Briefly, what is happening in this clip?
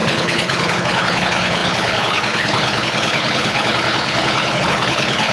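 Harley-Davidson Fat Boy's Twin Cam 88B V-twin running steadily at idle through aftermarket Vance & Hines exhaust pipes.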